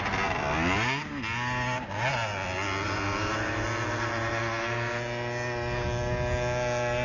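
Small motorbike engine revving, its pitch dipping and climbing back twice about one and two seconds in, then holding at a steady pitch.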